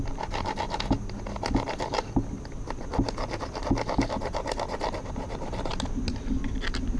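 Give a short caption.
Magnesium fire-starter rod scraped with a metal striker over wood-shaving tinder. First comes a long stretch of fast, continuous rasping.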